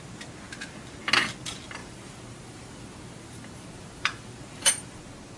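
Small tools and solder wire being handled on a workbench: a few faint, separate clicks and taps, with two sharper clicks near the end.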